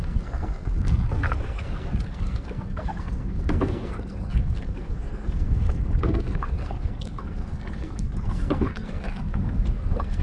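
Kayak paddle strokes in the water, a splash about every two and a half seconds, over a steady low rumble of wind on the microphone.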